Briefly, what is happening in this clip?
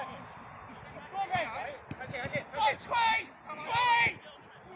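Football players shouting to each other during play.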